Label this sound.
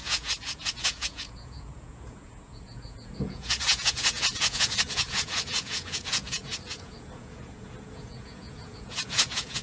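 plastic bag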